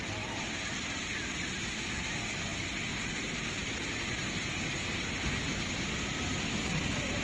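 Flash-flooded river rushing past in a steady, loud torrent of muddy water.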